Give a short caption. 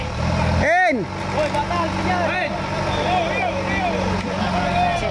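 Off-road racing buggy's engine running under load, its pitch rising and falling as it is revved while the buggy climbs out of a deep mud rut, with spectators' voices over it.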